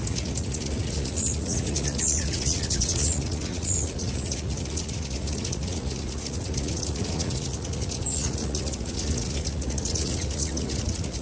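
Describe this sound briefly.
Many hummingbirds at feeders chipping and squeaking: a constant stream of short, very high-pitched chirps, over a steady low background hum.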